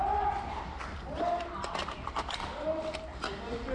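Several short shouted calls from people some way off, with a few sharp clicks and knocks in between.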